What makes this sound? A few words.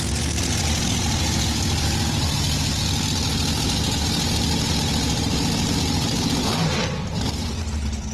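race car engine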